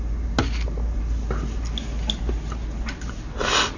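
Small sharp clicks and taps, with a short rush of breathy noise near the end, over a steady low hum in a small room.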